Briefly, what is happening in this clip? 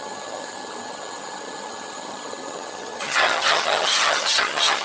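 Canister vacuum cleaner switched on with a click and spinning up to a steady running rush.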